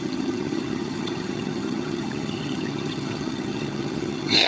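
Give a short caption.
Birds singing.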